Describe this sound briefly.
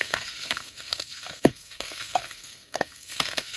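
Crispy baking soda chunks crushed and crumbled between bare fingers: irregular crisp crunches and crackles, with a gritty rustle of powder between them.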